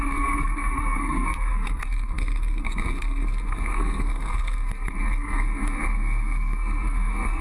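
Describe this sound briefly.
Steady wind buffeting and riding noise from a bicycle in motion, picked up through a handlebar-mounted GoPro HD camera's housing, with a few brief knocks from bumps.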